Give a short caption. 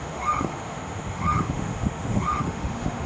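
Fire truck's Cummins ISM turbo diesel running.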